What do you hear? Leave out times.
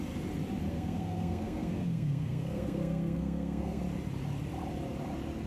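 Road traffic: intercity buses' diesel engines running as they pull out, with motorcycles riding past.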